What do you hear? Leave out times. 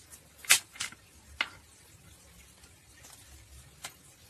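Three sharp taps close together.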